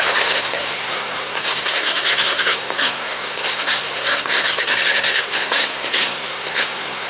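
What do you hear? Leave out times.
Charcoal scratching and rubbing on canvas, with fingertips smudging the marks.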